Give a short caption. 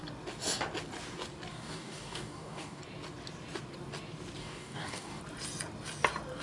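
Close-up mouth sounds of a person eating spicy ramen.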